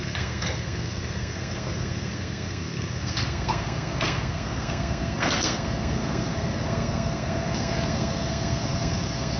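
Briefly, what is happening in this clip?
Kiln machinery humming steadily.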